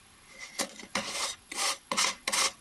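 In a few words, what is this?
lens adapter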